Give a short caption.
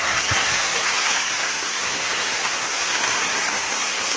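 Heavy rain falling, with muddy runoff water flowing over a flooded street.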